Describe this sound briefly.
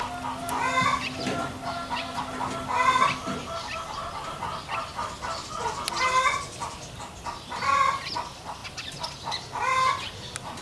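Chickens clucking: a rapid run of clucks.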